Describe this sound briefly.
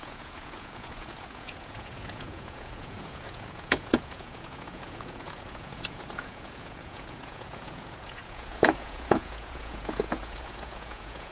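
Steady rain falling, with scattered sharp taps and knocks from cooking work with a knife, bowl and utensils.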